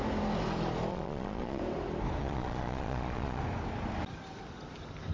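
City street traffic: a motor vehicle's engine running close by over a steady low traffic rumble. About four seconds in, it drops to quieter street noise.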